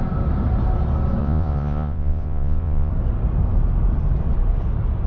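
Road and wind noise of a car in motion, a loud, steady low rumble, with a faint steady hum in it that stops about two seconds in.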